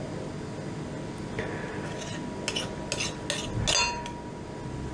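A metal spoon and knife knocking and scraping against glass measuring jugs as sticky sourdough starter is spooned from one jug into the other: a run of light clinks, the loudest a sharper clink with a brief ring about four seconds in.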